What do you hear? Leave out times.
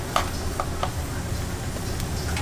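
Ramen broth boiling hard in a thin aluminium pot over a gas burner, a steady low rumble, with a few light clicks of a utensil against the pot as the noodles are stirred.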